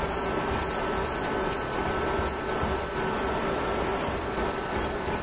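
Shinestar induction cooktop's touch control panel beeping: about a dozen short, high beeps, one per button press, in two quick runs with a pause of about a second between them, as the power setting is stepped up from 1400 to 2000 W.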